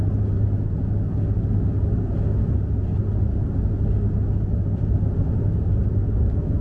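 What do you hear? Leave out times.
Turboprop airliner's engines and propellers heard from inside the cabin: a steady low drone while the aircraft taxis.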